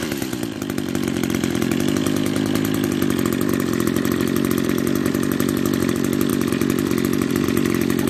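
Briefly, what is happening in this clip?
Echo SRM-210 string trimmer's small two-stroke engine, running with its air filter off.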